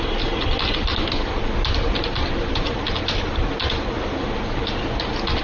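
Typing on a computer keyboard: irregular, scattered keystrokes.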